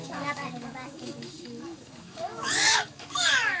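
Children's voices talking together, with two loud high-pitched cries about two and a half and three and a half seconds in, the second falling in pitch.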